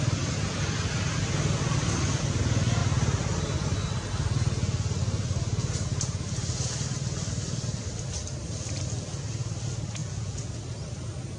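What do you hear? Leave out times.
Outdoor background noise.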